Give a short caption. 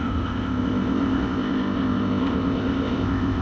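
Polaris Sportsman XP 1000 ATV's twin-cylinder engine under way, its pitch rising and falling with the throttle.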